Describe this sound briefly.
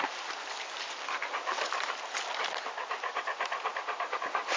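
A black-and-tan dog panting quickly and steadily, right up close to the microphone.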